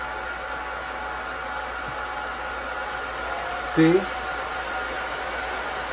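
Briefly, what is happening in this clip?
Cooling fans of a Supermicro SYS-2029BT-HNR four-node server and a Mellanox SN2010 Ethernet switch running steadily, an even rushing noise with a steady high whine over it, as the server nodes are powered on.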